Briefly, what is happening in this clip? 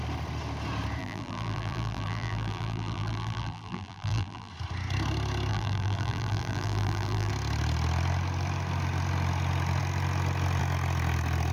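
Diesel tractor engine running steadily close by, its speed shifting slightly a few times.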